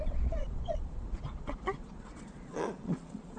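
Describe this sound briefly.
Labrador puppy whimpering.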